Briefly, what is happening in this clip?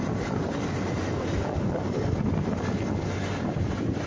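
Wind buffeting the microphone over a motorcycle engine and tyre noise while riding steadily along a road.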